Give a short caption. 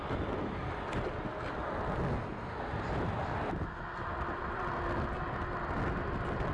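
Wind buffeting the microphone of a camera on a moving e-bike, mixed with tyre and road noise and passing car traffic.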